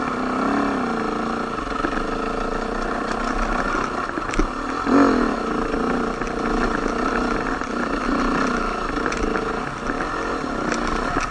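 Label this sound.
dirt bike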